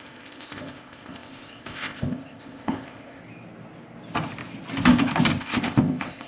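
Hard plastic storage tray being worked loose and lifted out of a boat's rear seat compartment: a few light clicks and taps, then from about four seconds in a run of plastic knocks and rubbing, loudest a second later.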